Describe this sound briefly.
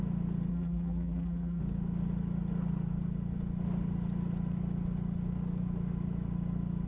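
Small motorcycle engine running steadily at low riding speed.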